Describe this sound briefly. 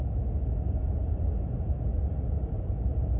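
Steady low rumble of engine and airflow noise inside the cabin of an Airbus A321 on approach, flaps extended.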